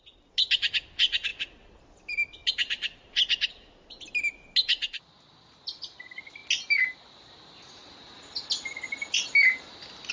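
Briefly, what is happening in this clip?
Red-billed blue magpies calling.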